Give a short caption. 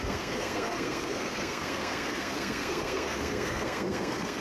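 Steady rushing of a fast, shallow river running over rocks in rapids.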